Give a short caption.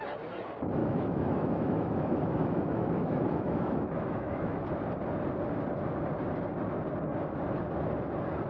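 Steady roar of a jetliner's cabin in flight, with passengers' voices murmuring under it.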